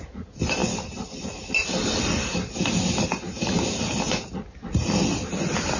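Alaskan malamute breathing heavily through its open mouth, in long breaths with short pauses, with a light tap of a plastic cup on the floor about one and a half seconds in.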